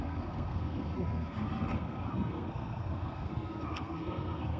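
Steady low engine rumble of an idling vehicle, with faint voices behind it.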